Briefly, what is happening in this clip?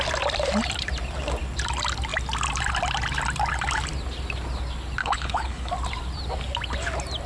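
Coconut milk pouring and trickling through a plastic strainer into a basin as a hand squeezes wet grated coconut.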